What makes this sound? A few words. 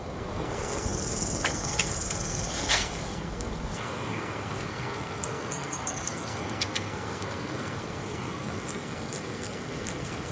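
metal conduit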